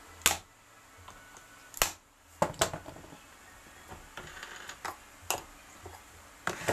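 Scattered sharp clicks and taps of a screwdriver and fingers on a blender's black plastic drive coupling as it is turned on its shaft, about half a dozen, irregularly spaced.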